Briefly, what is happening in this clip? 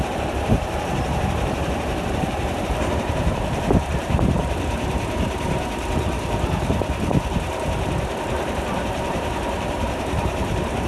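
Lattice-boom crane's diesel engine running steadily with a constant thin whine, broken now and then by dull knocks.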